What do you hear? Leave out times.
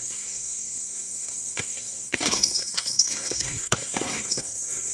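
Steady high-pitched drone of insects.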